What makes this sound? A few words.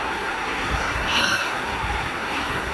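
kitten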